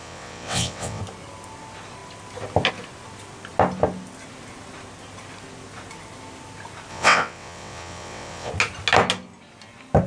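Kitchen utensils clinking and knocking against dishes and a container: a scattering of short, separate clinks, with several close together near the end.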